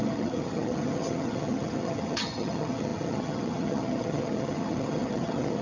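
Steady electrical hum, with one sharp click a little over two seconds in: the box fan's switch being turned off.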